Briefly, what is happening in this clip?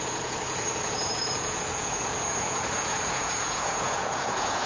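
Road traffic passing close by: a steady hum of traffic.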